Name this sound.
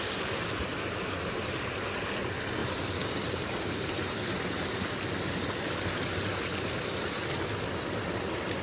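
waterfall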